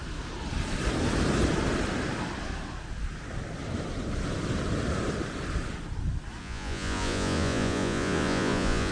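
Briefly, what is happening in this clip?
Sea waves breaking on a beach.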